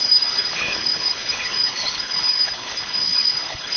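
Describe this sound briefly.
Compact router running at full speed with a steady high whine as it cuts a circle through a board on a circle-cutting jig, with hiss from the dust-extraction hose on its base. The whine sags briefly a few times as the bit takes more load.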